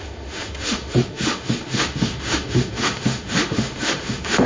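Wooden frame saw crosscutting a thick block of wood by hand: quick, even rasping strokes, about four a second, with a louder knock near the end.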